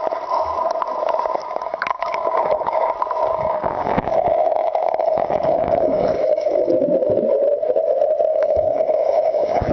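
River water heard through a submerged camera: a steady, muffled rushing and gurgling, with a few sharp clicks and knocks.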